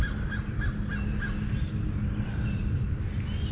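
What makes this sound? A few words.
bird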